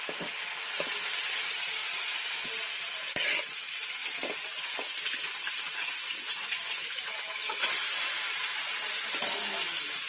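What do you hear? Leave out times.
Whole fish sizzling in hot oil in a kadai, a loud, steady frying hiss that begins as the fish goes into the oil. A couple of short knocks are heard over it.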